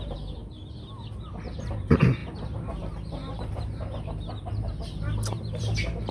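A crowd of young chicks cheeping, many short high calls overlapping continuously, with one louder, lower sound about two seconds in.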